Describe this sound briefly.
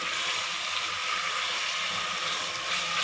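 Chopped vegetables sizzling in hot oil in a pressure cooker while being stirred with a wooden spatula; a steady hiss with an occasional light scrape or tap of the spatula on the pan.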